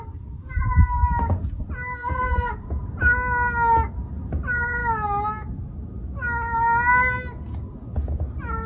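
Female cat in heat giving her mating call: seven drawn-out meows, one about every second and a half.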